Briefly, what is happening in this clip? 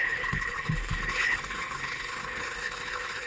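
Dirt bike engine heard from the bike itself, revving up and down as it is ridden.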